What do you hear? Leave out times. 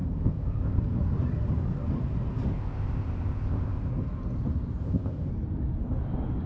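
SBF Visa spinning coaster car rolling along its steel track, a steady loud rumble with a dense clatter of small clicks from the wheels.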